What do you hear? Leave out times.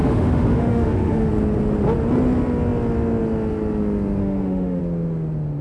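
Yamaha XJR 1300 air-cooled inline-four running through a Dominator aftermarket slip-on muffler while riding.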